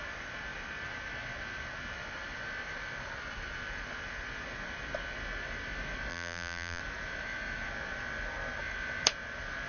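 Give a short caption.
King Jim Tepra Lite LR30 mini thermal label printer running as it prints and feeds out a label.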